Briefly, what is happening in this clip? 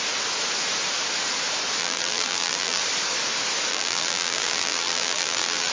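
Waterfall cascade rushing steadily, white water pouring over rock in an even, unbroken noise.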